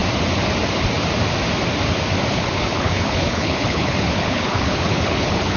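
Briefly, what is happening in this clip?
Creek water rushing steadily over small waterfalls and rock cascades.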